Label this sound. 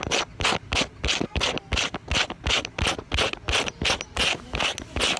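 fingers on camera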